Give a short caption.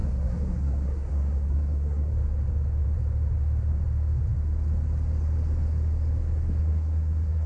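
1966 Triumph Spitfire's four-cylinder engine running as the car drives along, heard from the open cockpit with the top down.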